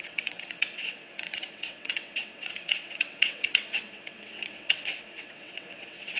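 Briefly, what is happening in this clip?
Sheet of paper being handled and creased close to the microphone.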